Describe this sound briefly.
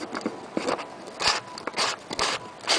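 Hands threading a new oil filter onto its mount by hand, with irregular scraping and clicking of metal and fingers against the filter.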